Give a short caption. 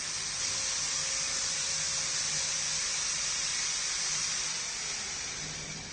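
Ditec sliding-gate operator's electric gear motor running as it drives a 600 kg sliding gate open.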